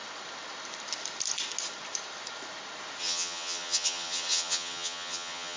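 Steel link bracelets of Invicta Pro Diver chronograph watches clinking as they are handled: light metallic clicks and jingles in two short clusters, about a second in and again around three and a half to four and a half seconds in.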